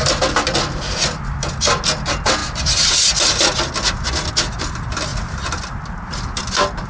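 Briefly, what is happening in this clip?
Clinks, scrapes and rubbing of thin titanium stove panels being handled and fitted together while a collapsible wood stove is assembled.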